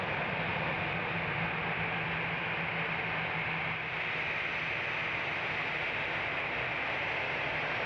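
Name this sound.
jet engine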